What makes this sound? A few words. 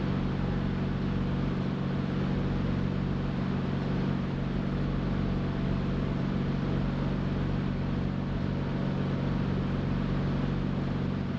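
car engine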